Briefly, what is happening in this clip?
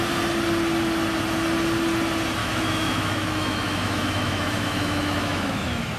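Cummins N14 diesel engine of a crane truck running under hydraulic load as the telescoping crane boom is worked.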